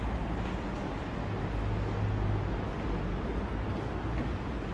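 Steady rumble and low hum of a moving vehicle.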